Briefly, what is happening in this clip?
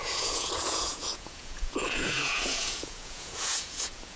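A person breathing noisily, several short hissing breaths and sniffs.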